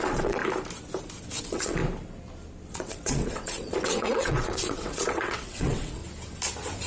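A knife scraping kernels off an ear of fresh white corn in quick repeated strokes, the cut kernels pattering into a plastic basin. There is a short pause about two seconds in.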